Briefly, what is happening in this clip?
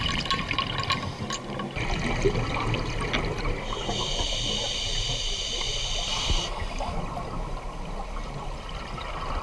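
Underwater sound picked up through a camera housing during a scuba dive: a diver's regulator breathing, with exhaled bubbles rushing and gurgling in several bursts.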